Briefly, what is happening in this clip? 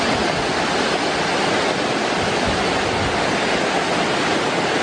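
Mountain stream and small waterfall rushing over rocks: a loud, steady rush of water.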